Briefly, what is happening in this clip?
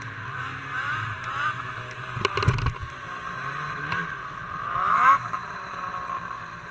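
Snowmobile engine running under way, its pitch rising and falling over and over.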